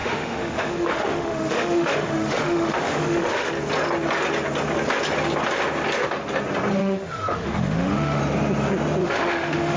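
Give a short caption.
Manitou telehandler's diesel engine working under load as the machine comes closer and grows louder, with rapid metallic clanking and rattling from its buck rake as it pushes over heaped grass.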